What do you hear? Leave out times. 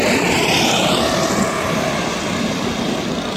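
Traffic noise of vehicle engines running and moving.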